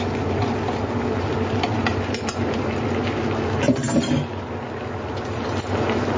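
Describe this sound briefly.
Chicken and vegetables sizzling in a wok over a steady low hum.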